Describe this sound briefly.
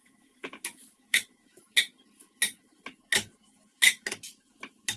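Kitchen tongs clicking and tapping against a frying pan as seared beef chunks are picked out one by one.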